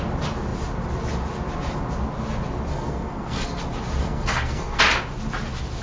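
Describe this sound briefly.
Sheets of paper being handled.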